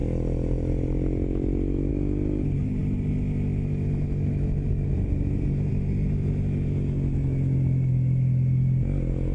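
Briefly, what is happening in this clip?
Suzuki GSX-R125's single-cylinder four-stroke engine, breathing through an aftermarket muffler, heard close from the bike while riding. Its revs climb and drop again and again with the throttle and gear changes.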